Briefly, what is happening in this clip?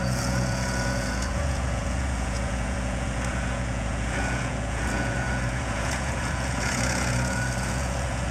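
Vermeer SC552 stump grinder's engine running steadily while its cutter wheel chews into a stump, with a hiss of flying wood chips.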